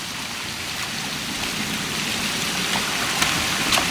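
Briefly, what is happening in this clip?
Water trickling and running through a beaver dam of sticks and mud as it is pulled apart, with a few sharp knocks of sticks.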